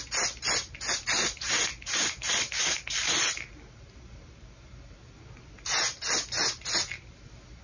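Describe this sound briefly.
An aerosol spray can let off in short, quick bursts of hiss: about ten in a row, a pause.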